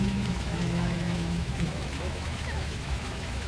neoscenes: band medley near fountain
Prescott, AZ, USA